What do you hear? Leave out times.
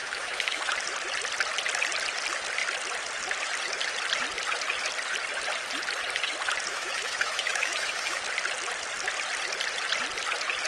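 Aquarium water bubbling steadily: a dense, even stream of small bubbles popping and gurgling, with many little rising blips and no pauses.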